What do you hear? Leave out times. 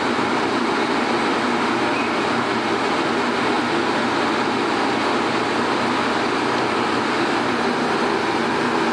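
Steady running noise of a MARC commuter train hauled by an MP36 diesel locomotive, heard from beside its passenger cars, unchanging throughout, with the hiss of rain mixed in.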